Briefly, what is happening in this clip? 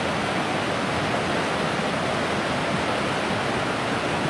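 Beas River in spate, a wide fast flow of muddy water rushing steadily.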